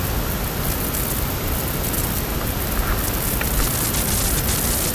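Steady rushing hiss of wind buffeting a camera microphone, with light crackling in the highs that grows toward the end.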